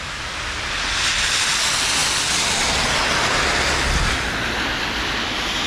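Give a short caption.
Two vehicles passing on a wet, slushy street, their tyres hissing through the slush.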